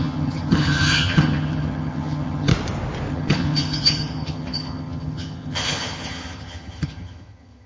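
A series of sharp knocks or thuds at uneven intervals over a faint background, which fades out about six and a half seconds in.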